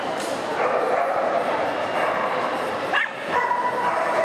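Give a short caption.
Dogs barking and yipping again and again over a steady hubbub of voices, echoing in a large indoor hall.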